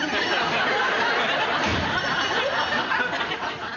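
Studio audience laughing steadily for several seconds.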